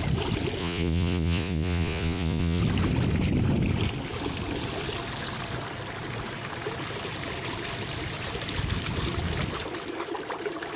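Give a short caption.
Kayak paddling on calm river water: water trickling and dripping off the paddle blade and lapping along the hull.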